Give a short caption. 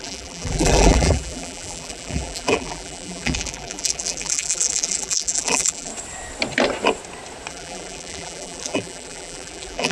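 Irregular clicks and taps of a hawfinch's claws and bill on a glass cup and stone.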